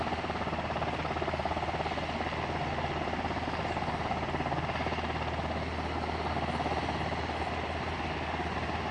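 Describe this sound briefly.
Aircraft engines running steadily: a constant low hum under a broad, even rush that does not change.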